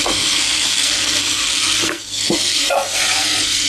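Wooden spoon stirring a moist tuna, pasta and vegetable mixture in a glass baking dish: a steady wet rustling hiss, broken by a few knocks of the spoon against the glass.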